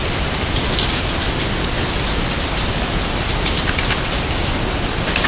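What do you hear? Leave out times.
Steady hiss of background noise.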